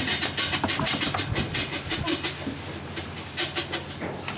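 Lambs scrambling in a straw-bedded pen: a fast, rapid clatter of small hooves on wooden pallet hurdles and straw, busiest in the first couple of seconds and then scattered. A lamb starts a loud bleat right at the end.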